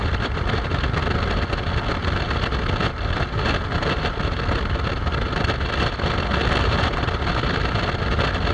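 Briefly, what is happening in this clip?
Suzuki V-Strom 650 motorcycle cruising at steady highway speed: heavy wind rush over the microphone with the engine's running drone underneath, even throughout.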